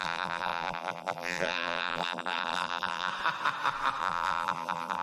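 A voice laughing "ha ha ha ha" in a fast, unbroken string of short pulses, about four or five a second, with a fresh run of laughter starting about one and a half seconds in.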